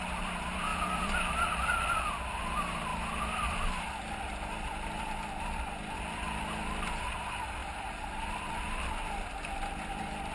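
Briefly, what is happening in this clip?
BMW F800GS parallel-twin engine running on a gravel road, its pitch wavering with the throttle over continuous road and wind noise.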